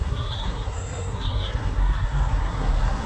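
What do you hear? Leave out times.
Diesel engine of a John Deere tractor approaching along the lane, growing steadily louder.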